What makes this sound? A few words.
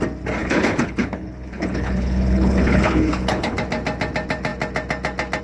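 hydraulic breaker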